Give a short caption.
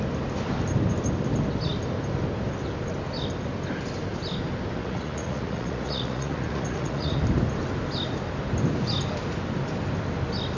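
A bird calling.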